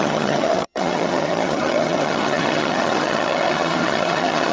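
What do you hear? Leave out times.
Model trains running on the layout track.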